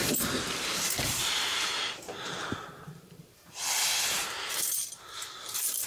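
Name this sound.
truck engine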